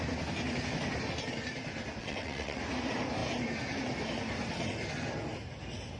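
Rear coaches of an express passenger train, LHB stock, passing at speed: a steady rush of wheel and rail noise with clickety-clack over the joints. The noise drops about five and a half seconds in as the last car clears.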